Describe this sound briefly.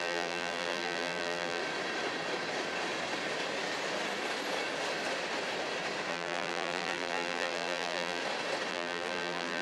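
Freight train of covered hopper cars rolling steadily past on the near track, a continuous rolling rumble of wheels on rail, with a thin steady high-pitched ring over it.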